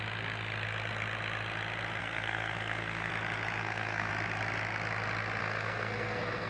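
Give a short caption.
Fiat 480 tractor's diesel engine running steadily under load with the rotavator churning the soil behind it. The sound is loud and steady.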